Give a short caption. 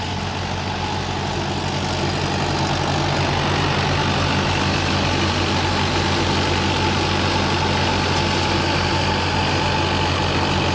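Tractor-driven grain thresher running.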